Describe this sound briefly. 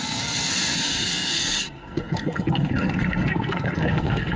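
Scuba diver breathing on a regulator underwater.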